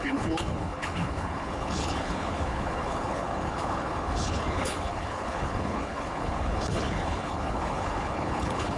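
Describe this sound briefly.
A brick hammer striking and chipping a clay brick to trim it: a few sharp, separate clicks.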